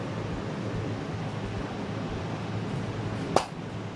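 Steady background room noise, a low hum with an even hiss like a running fan, broken once about three seconds in by a single sharp click.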